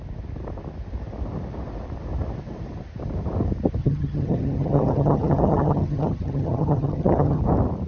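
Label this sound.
wind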